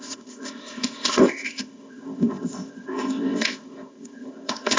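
Plastic slime tub being opened: fingernails tap and scratch the lid, the lid clicks and snaps as it is pried off, and glow-in-the-dark slime pulls away stickily from the lid. The sharpest clicks come about one and a half seconds in and again near the end.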